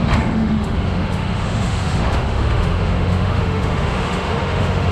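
1963 Ford 2000 tractor engine running steadily as the tractor drives forward pushing snow with its front blade, with a brief faint high squeal about two seconds in.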